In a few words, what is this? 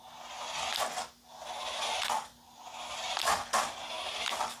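RC car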